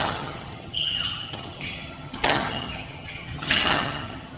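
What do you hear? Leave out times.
Squash rally on a glass court.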